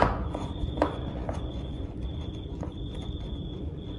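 A few small clicks and ticks of a screwdriver working the screws of a garage door opener's control box, the sharpest just after the start and another about a second in. A faint steady high whine runs underneath.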